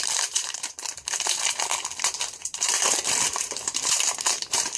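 Wrapper of a pack of football trading cards crinkling and tearing as it is pulled open by hand: a dense run of crackles.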